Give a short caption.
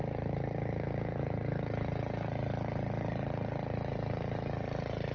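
Boat engine running steadily at an even pitch while the bamboo raft is under way, with water noise under it.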